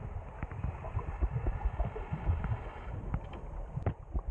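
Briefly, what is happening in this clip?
Muffled underwater water noise heard through a camera's waterproof housing: a low, uneven rumbling and throbbing with scattered faint clicks and crackles.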